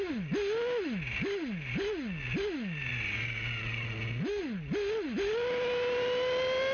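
Nova P5 nitro engine of a radio-controlled car revving in quick throttle blips that rise and fall in pitch. About two and a half seconds in it drops to a low idle for a second and a half, then blips three more times and climbs into a long, slowly rising high-rev run near the end.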